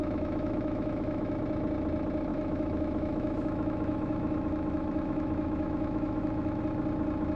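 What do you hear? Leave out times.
Diesel engine of a Mercedes-Benz O530G Citaro articulated bus pulling under load.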